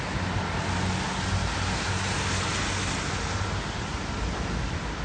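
Steady low engine hum under street traffic noise, with a wash of noise that swells and fades about halfway through, like a vehicle passing.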